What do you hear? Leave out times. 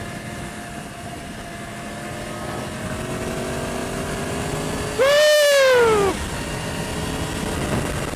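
Yamaha R1 inline-four engine and wind noise at highway speed, the engine note rising slowly as the bike gathers speed.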